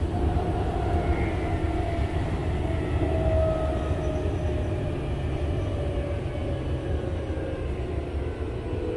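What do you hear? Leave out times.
Inside a Meitetsu 5000 series electric train: the traction motors of its field-chopper-controlled running gear whine, the whine falling slowly in pitch as the train slows, over a steady rumble of wheels on rail.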